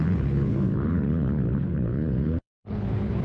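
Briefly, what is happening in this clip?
Racing quad (ATV) engines revving up and down as riders accelerate and ease off.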